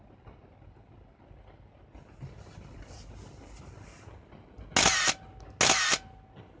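Canon EOS-1 film SLR firing twice, about a second apart: each shutter and mirror release runs straight into the short whir of its built-in film-advance motor. The function test shows the camera working normally.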